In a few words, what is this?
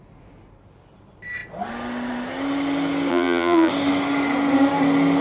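RC hovercraft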